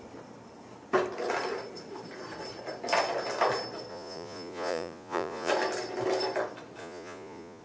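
Hollow clear plastic hamster ball rolling and bumping across a rug and wooden floor as a kitten paws and chases it, in several rumbling rolls of about a second each.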